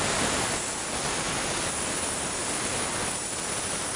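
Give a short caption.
Acetylene torch flame hissing steadily while it heats a rusted exhaust flange nut, to loosen it so the bolt can be reused.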